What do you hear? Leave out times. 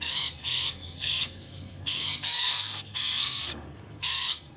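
Long-tailed shrike (pentet) calls played as a bird-trapping lure recording: a dense, loud run of rapid, choppy, scratchy calls broken by very short gaps.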